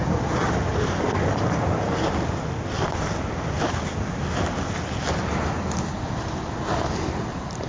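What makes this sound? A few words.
footsteps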